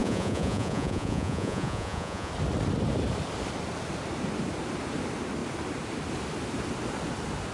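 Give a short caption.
Sea surf breaking and washing over a rock ledge, with wind buffeting the microphone.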